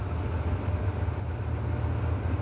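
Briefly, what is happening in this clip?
A GE diesel-electric locomotive hauling a passenger train runs steadily with a deep, even rumble as it draws slowly toward and past the listener.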